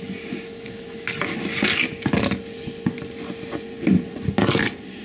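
A plastic flour canister's lid being handled and a metal measuring cup knocking and scraping inside it as flour is scooped out. The knocks and clinks are irregular and scattered.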